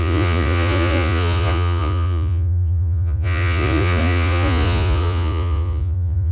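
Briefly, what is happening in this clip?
Micromotor spinning a coarse diamond disk with a steady hum, as a steel graver is ground against it in three passes.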